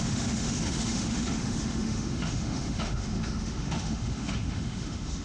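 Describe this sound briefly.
Class 08 diesel shunter D3937's six-cylinder diesel engine running as the locomotive draws its brake vans slowly past, with several sharp clanks as the train rolls by. The engine sound fades as the train moves away.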